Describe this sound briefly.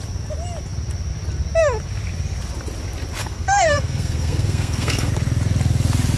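Macaque calls: about seven short, squeaky calls that fall steeply in pitch, coming irregularly through the stretch. Under them run a steady low rumble, a faint steady high tone and a few light clicks.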